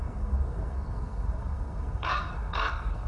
A crow crows, then a more distant jay screeches harshly before two ravens take over with their majestic croaks. This is one of my favourite bird calls, instantly recognisable. There is a softeness but these sounds carry a long distance, especially when uttered high in flight.
Deutschland, November 2021